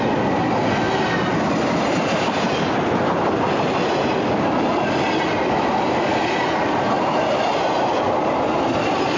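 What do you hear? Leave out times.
Empty intermodal well cars rolling past close by: a steady rumble and clatter of steel wheels on rail, with a faint high squeal from the wheels.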